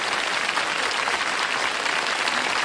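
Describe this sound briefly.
Studio audience applauding steadily after a password is guessed on the first clue.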